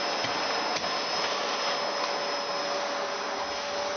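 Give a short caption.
Vacuum cleaner running steadily: a continuous rushing hiss with a thin steady whine through it.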